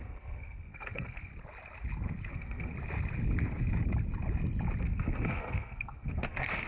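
Wind buffeting an outdoor microphone: a steady low rumble that swells from about one and a half seconds in. Near the end come a few sharp clicks and knocks as a hand handles the camera.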